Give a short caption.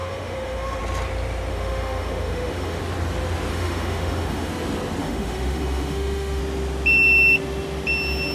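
Kubota SSV75 skid steer's diesel engine running under load, its pitch shifting as the machine drives back and forth, with its reversing alarm beeping on and off.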